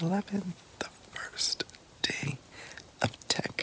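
A man's soft whispering and breathing just after waking, opening with a brief voiced sound that rises in pitch, with scattered small clicks throughout.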